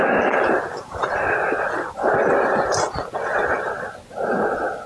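A person breathing heavily close to the microphone: five breath sounds, about one a second.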